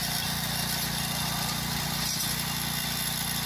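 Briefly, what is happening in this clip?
Small petrol engine of a portable rail track-maintenance machine running steadily at the rail, an even engine hum with no change in speed.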